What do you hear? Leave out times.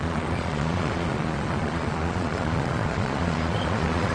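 Dense city traffic heard up close: a continuous low rumble of engines and tyres on the road, steady throughout, with no single vehicle, horn or other event standing out.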